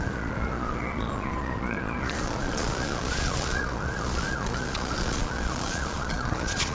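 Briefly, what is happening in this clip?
Emergency vehicle siren: a slow wail that rises, holds and falls.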